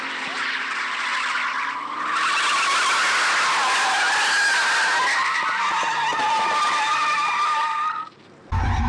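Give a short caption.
BMW E36 Compact drifting, with tyres squealing loudly and the engine revving.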